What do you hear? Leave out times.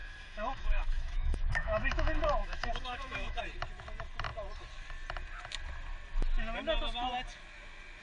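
Rescue crew talking intermittently while working on a wrecked car.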